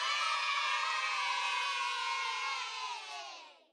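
A crowd cheering and shouting together, starting suddenly and fading out near the end.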